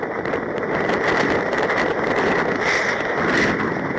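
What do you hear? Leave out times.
Wind buffeting the microphone over rough, choppy sea around a sea kayak: a steady rushing noise with scattered short splashes and knocks as the boat and paddle work through the waves.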